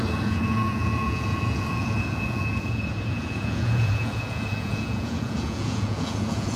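Double-stack intermodal freight train's well cars rolling past: a loud, steady rumble of steel wheels on rail. A high-pitched wheel squeal rides over it and fades out about five seconds in.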